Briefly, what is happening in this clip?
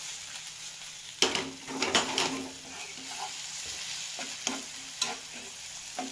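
Diced onions, capsicum and chillies sizzling with sauce in a non-stick frying pan.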